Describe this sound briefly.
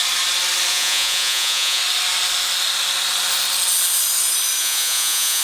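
A power tool running continuously while cutting off the mounting tabs on a fuel line so it lines up with a Honda F22C fuel rail. Its steady whine wavers slightly under load and eases off briefly a few times.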